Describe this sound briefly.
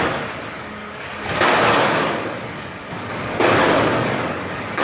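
Front-loader garbage truck running steadily.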